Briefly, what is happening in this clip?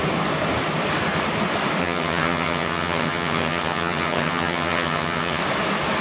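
Steady rushing water, an even hiss-like roar with no breaks.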